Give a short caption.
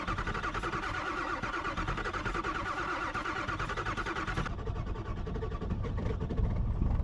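A starter cranking a cold Ford 7.3 diesel V8 over in fast, even chugs, with the starter struggling; the owner reckons it is full of mud.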